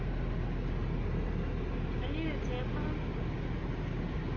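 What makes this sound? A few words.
car interior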